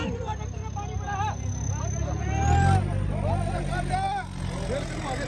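John Deere tractor's diesel engine running under heavy load against a chained drag, revving up about two and a half seconds in, with men in the crowd shouting over it.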